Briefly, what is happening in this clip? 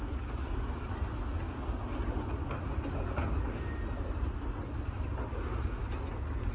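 A train rolling past with a steady rumble and faint clicking from the wheels.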